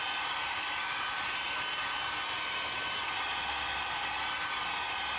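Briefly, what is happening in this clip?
Electric hot-air blower running steadily, its air blowing wet resin paint outward across a canvas so the gold flares out.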